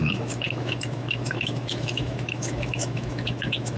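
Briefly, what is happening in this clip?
A cat licking and lapping a paste treat from a squeeze tube: faint, quick, irregular wet clicks and smacks of the tongue and mouth.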